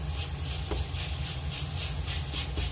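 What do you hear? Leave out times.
Wooden spatula stirring and scraping fried rice around a frying pan, with scattered taps of the spatula on the pan and a light sizzle. A steady low hum runs underneath.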